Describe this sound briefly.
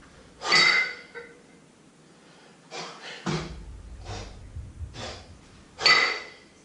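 A man breathing hard through sets of double kettlebell jerks.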